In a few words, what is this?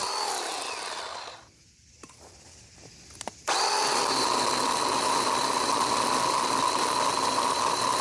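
chainsaw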